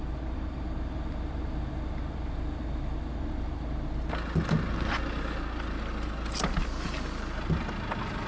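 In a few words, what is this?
car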